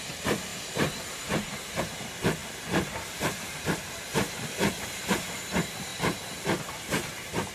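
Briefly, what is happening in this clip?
Model trains running on a layout. A steady hissing, steam-like running sound comes first.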